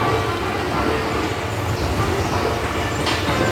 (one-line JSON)
{"title": "Parque De La Sal, Zipaquirá, Cundinamarca, Colombia - Mine of the Salt Cathedral of Zipaquirá - Outside", "date": "2021-05-22 13:00:00", "description": "In this audio you will hear the outside of the mine of the Salt Cathedral of Zipaquirá. This point is the tourist area and meeting point of all visitors, where you can carry out various activities, on site you can hear the wind breeze widing the trees and singing various species of birds, people carrying out activities and in the background the practice of an orchestra indigenous to the country.", "latitude": "5.02", "longitude": "-74.01", "altitude": "2671", "timezone": "America/Bogota"}